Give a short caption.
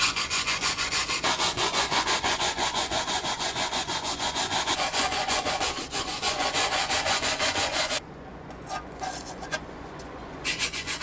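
Rusty pressed-steel toy parts being hand-sanded with a sanding block: quick back-and-forth scraping strokes in long runs.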